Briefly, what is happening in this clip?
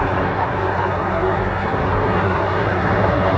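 Ursus C-4011 tractor's diesel engine running steadily under way, heard from inside the cab.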